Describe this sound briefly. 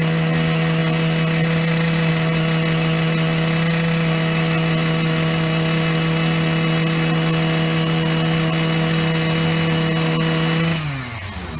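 Husqvarna 3120 XP two-stroke chainsaw with a 60-inch bar running at full throttle, held at steady revs as it rips along a log in a chainsaw mill.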